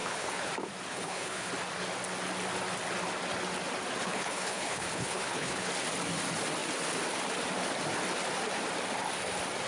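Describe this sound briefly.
Sea surf washing over a rocky shore, a steady rush that swells and eases, with a few short sharp clicks.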